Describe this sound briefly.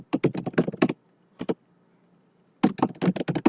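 Computer keyboard typing: rapid key clicks in several bursts, separated by short pauses.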